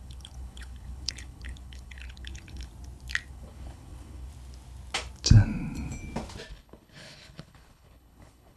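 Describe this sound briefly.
Hand-drip coffee poured from a glass carafe into a ceramic mug.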